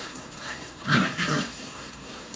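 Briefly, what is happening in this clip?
Golden Retriever puppies growling and yipping as they wrestle: three short growls and yips.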